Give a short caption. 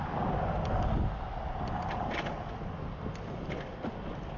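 Wind buffeting the microphone of a camera worn while cycling, with road rumble and scattered sharp clicks and knocks.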